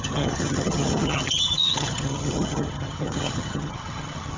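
BMX bike rolling on asphalt: a steady low tyre rumble, with a few light clicks and a short high squeak about one and a half seconds in.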